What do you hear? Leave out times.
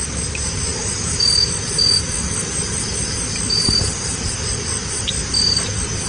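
Insects chirping: a steady, high pulsing trill.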